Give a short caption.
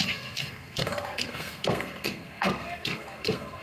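Wooden pestle pounding fresh coriander in a wooden mortar.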